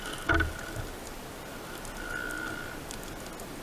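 Underwater sound picked up by a camera on a speargun during a dive: a single knock about half a second in, then faint scattered ticks, a low rumble and a brief faint thin tone past the middle.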